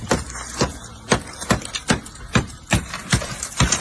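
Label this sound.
hammer on ice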